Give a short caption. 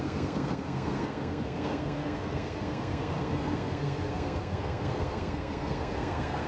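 CSX freight train of autorack cars rolling past close by: a steady loud rumble and rush of wheels on rail, with occasional clicks of wheels passing over rail joints.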